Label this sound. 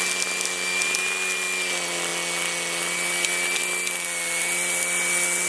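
string trimmer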